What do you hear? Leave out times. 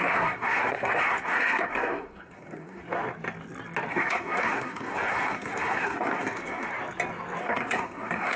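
A Beyblade launched onto a tabletop.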